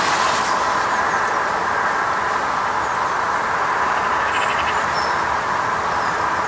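Steady outdoor background hiss with faint, short, high chirps of small birds scattered through it and a brief soft rustle just after the start.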